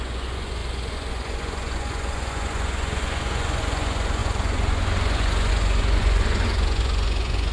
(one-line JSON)
{"title": "南平路二段508號, Pingzhen Dist., Taoyuan City - PARKING LOT", "date": "2017-08-26 06:19:00", "description": "In the convenience store parking lot, The sound of birds, Traffic sound, Fire engines pass", "latitude": "24.92", "longitude": "121.19", "altitude": "157", "timezone": "Asia/Taipei"}